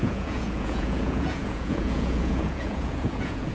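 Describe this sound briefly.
Minibus running on the road, heard from inside the cabin: a steady low engine and road rumble.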